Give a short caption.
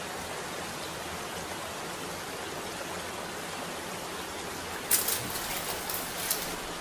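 Small waterfall splashing into a rock pool: a steady rush of falling water.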